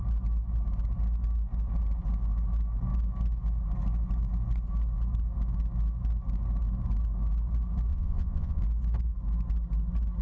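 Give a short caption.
Sea-Doo personal watercraft engine idling, a steady low rumble.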